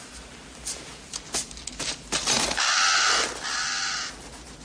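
A crow cawing twice about three seconds in, a loud rough caw followed by a softer one, after a few faint taps.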